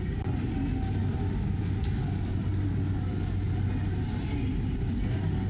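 Busy train station ambience: a steady low hum under the general noise of a crowded platform, with indistinct voices.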